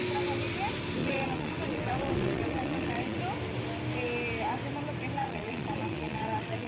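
Street ambience: a motor vehicle engine running steadily under a background of indistinct voices.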